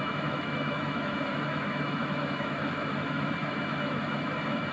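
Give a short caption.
Steady machine hum and whir with two constant high-pitched whines, from a benchtop biochemistry analyzer running during a kinetic absorbance reading at 37 °C.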